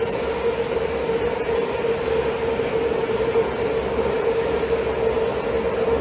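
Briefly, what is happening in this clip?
Taoyuan Airport MRT train running very slowly on a curve. Over the steady rolling rumble sits a single steady tone at about 460 Hz, the tonal noise that the speaker tentatively links to rail corrugation on track with resilient baseplates.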